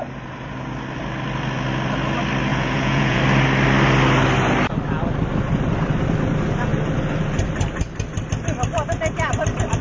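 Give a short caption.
Road traffic.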